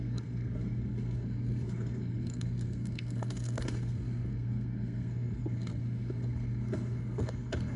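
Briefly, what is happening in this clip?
Steady low outdoor hum.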